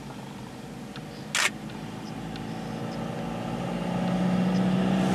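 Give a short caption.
A single sharp click.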